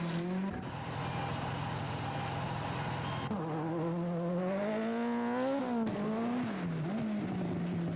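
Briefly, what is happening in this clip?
Ford RS200 Group B rally cars' turbocharged four-cylinder engines at full throttle on a gravel stage, the pitch climbing and dropping again and again through gear changes and lifts off the throttle.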